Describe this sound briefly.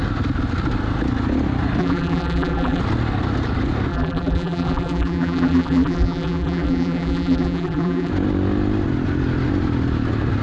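2019 Husqvarna FC450's single-cylinder four-stroke engine running hard under race load through an FMF titanium silencer, the revs rising and falling a little as the throttle is worked on a dirt trail.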